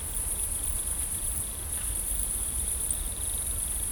Soundscapes > Nature
20250906 20h10 Gergueil NW entrance (Pt 1 out of 2)- DJI3
Subject : Ambience recording at the NW entrance of Gregueil, during the early Brame season. Date YMD : 2025 September 06 around 20h10 Location : Gergueil 21410 Bourgogne-Franche-Comte Côte-d'Or France Hardware : Dji Mic 3 internal recording. Weather : Processing : Trimmed and normalised in Audacity.